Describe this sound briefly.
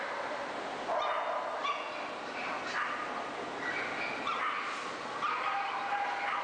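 Dogs barking and yipping over and over, a continuous run of short, overlapping high calls.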